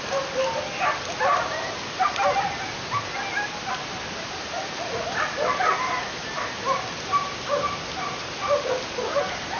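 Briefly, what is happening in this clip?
Animal calls: many short calls scattered irregularly, several overlapping, over steady outdoor background noise.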